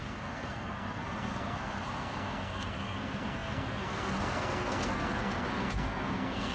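Motor vehicle engines running with road traffic noise, a steady rumble with a low hum that grows a little stronger partway through. A single sharp thump about six seconds in.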